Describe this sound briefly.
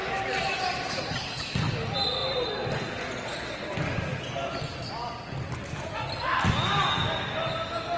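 Indoor volleyball game: ball strikes and bounces, sneakers on the court and players' voices calling out, repeated throughout.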